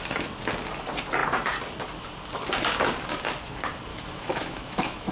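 Paper instruction leaflet rustling and crackling as it is unfolded and handled, in a run of short, irregular crinkles, with a sharper tick a little before the end.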